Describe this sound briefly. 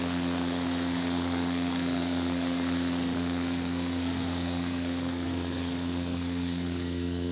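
Airman PDS90S diesel screw air compressor.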